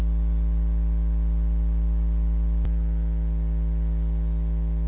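Steady electrical mains hum with a buzzy edge, a low drone carrying a ladder of evenly spaced overtones, with one faint click nearly three seconds in.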